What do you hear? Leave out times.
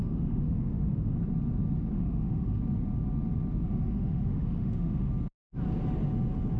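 Steady airliner cabin noise inside a Boeing 777-300ER in flight.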